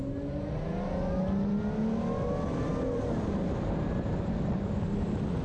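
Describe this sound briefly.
Toyota FJ Cruiser's 4.0-litre 1GR-FE V6 at full throttle, not supercharged.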